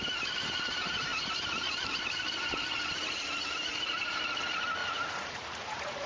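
Electric motor and gears of a scale RC crawler whining high and slightly wavering as it pushes through water, over the splashing and rushing of the stream; the whine stops about five seconds in.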